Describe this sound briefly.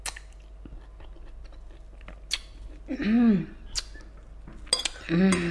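Close-up sounds of a person eating pomelo mixed with red chili: chewing, with scattered sharp clicks of a metal spoon against a plate.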